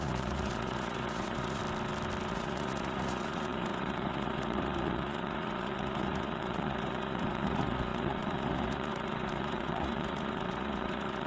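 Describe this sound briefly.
Recording presented as a radio-telescope capture of a strange signal.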